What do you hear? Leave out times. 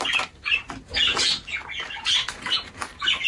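Young cockatiels shuffling and pecking about in sand strewn with shells: irregular soft scratching, rustling and small clicks.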